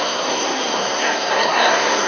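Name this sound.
rooster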